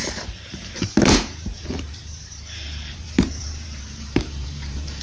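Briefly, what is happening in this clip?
Plastic snap-lock food container being handled: its lid and clip rattle.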